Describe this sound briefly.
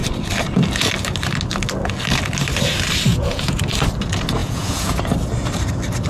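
Blue painter's tape being peeled off the roll, torn and pressed around a plastic headlight lens and bumper: an irregular series of crackling peels and short rips with rubbing in between.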